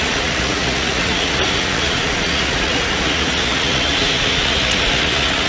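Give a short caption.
Steady outdoor background noise: an even rumble and hiss with no distinct events.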